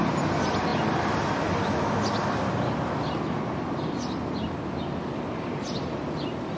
Buses leaving a city bus station and the sound of air brakes on a breezy day